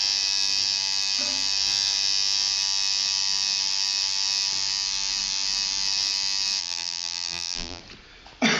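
Coil tattoo machine buzzing steadily as it needles skin, a high, even whine. It cuts off about seven and a half seconds in; a loud bump follows a second later and the buzzing starts again near the end.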